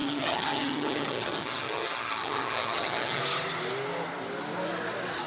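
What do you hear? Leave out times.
Drift cars' engines revving up and down, with tyres squealing as the cars slide sideways around the track in a continuous loud din.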